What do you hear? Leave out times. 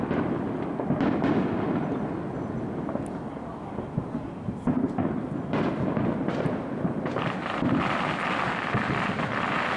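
Fireworks going off one after another.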